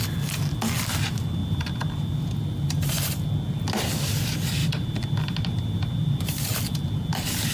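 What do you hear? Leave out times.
A plastic zip-top bag crinkling and a metal scoopula scraping and tapping in short scattered bursts as baking soda is scooped from a plastic jar into the bag, over a steady low hum.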